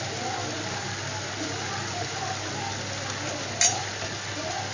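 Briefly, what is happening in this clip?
Chopped tomatoes frying in oil in a pan, a steady sizzle as the tomato mixture sautés down.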